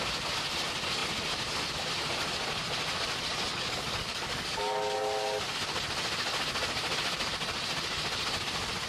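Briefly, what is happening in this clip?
NSW 38 class steam locomotive running under way, a steady loud roar of exhaust and wheels on rail.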